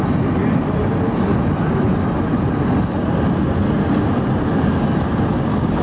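Steady road and wind rumble from a car driving at speed, heard from inside the moving car.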